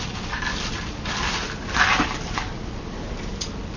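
Clear plastic bag crinkling and rustling as it is handled, in irregular bursts, loudest about two seconds in.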